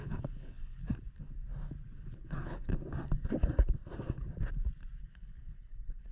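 Footsteps in dry beach sand, about two steps a second and loudest in the middle, over a steady low rumble.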